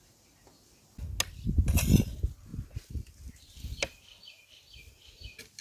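A metal spoon scraping and clicking on a plastic plate of rice, with muffled low thumps of handling in the first half and one sharp click about four seconds in.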